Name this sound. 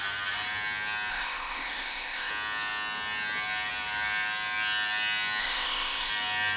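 hair clipper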